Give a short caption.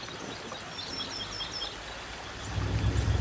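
Small birds calling over and over in quick series of short, high chirps.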